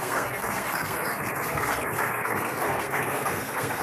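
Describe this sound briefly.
An audience applauding, many hands clapping steadily.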